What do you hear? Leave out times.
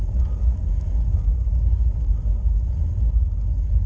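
Steady low rumble of road and wind noise on an action camera's microphone as a road bike climbs slowly.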